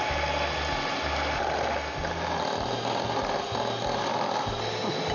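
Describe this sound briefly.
Electric hand mixer running steadily, its beaters whisking egg whites and vanilla in a glass bowl, beating them toward stiff peaks.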